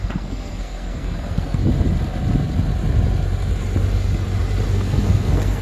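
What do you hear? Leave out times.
ATV (quad bike) engine running as the machine drives slowly over snow, getting louder as it comes close.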